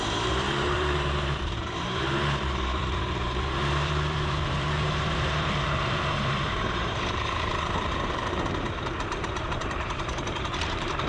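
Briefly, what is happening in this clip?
Suzuki FZ 50 moped's small two-stroke single-cylinder engine under way.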